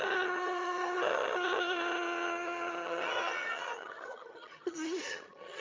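A long, held scream of mock labor pain on one steady pitch, then a higher, wavering cry a little past the middle, and studio audience laughter near the end.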